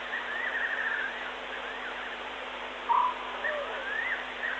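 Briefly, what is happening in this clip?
Night animal calls.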